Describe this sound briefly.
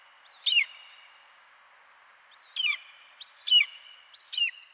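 A kite calling: a series of about seven high, wavering whistles, each gliding downward, over a faint steady hiss.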